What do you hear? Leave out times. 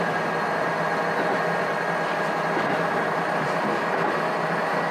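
Onboard running sound of a KiHa 200 diesel railcar, heard from a seat directly above the engine with the windows closed.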